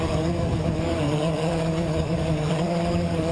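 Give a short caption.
Blade 350 QX quadcopter's brushless motors and propellers whining steadily, heard from the craft's onboard camera, the pitch rising and falling as the throttle changes.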